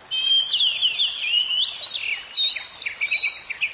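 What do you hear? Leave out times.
Songbirds singing in a busy chorus of quick repeated chirps and trills, in bouts with two short lulls, over a faint steady rush of running water.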